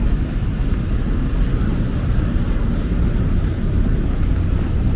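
Steady low rumble of city background noise, with a couple of faint clicks near the end.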